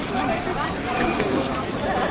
Saint - Aubin - Dupuy, Toulouse, France - Saint Aubin outdoor Market, on sunday.
Outdoor maket of Saint Aubin on sunday is a real good place to listen and enjoy. Enjoy the girl who is shouting "Le journal la feuille" ("the newspaper called "la feuille", "The leaf")...a fake newpapers. Many people are walking and looking for something to buy or to eat... Food, jewellery, clothes, and some artistic objets are there. It's a just a pleasure for listeners and walkers...